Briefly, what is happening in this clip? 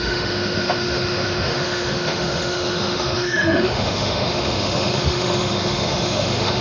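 Interlocking block-making machine's motor running with a steady hum.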